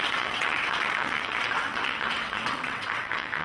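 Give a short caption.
Audience applauding.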